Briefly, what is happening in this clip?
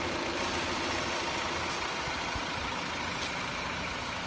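Steady rumble of vehicle noise.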